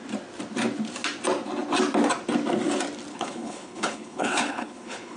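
A flat blade prying and scraping at the seam of a Land Rover 300Tdi heater box's sheet-metal casing: a sharp click at the start, then irregular scrapes and scratches as the side plate is worked loose.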